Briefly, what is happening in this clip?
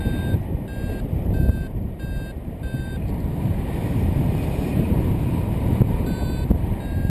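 Strong wind rushing over the microphone in paraglider flight.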